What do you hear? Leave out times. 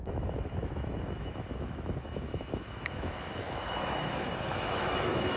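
Twin-engine jet airliner climbing out after takeoff and passing overhead.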